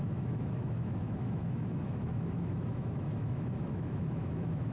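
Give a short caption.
Steady cabin noise of a Boeing 777-200ER in cruise: the even, low-pitched rush of engines and airflow heard from an economy seat, unchanging throughout.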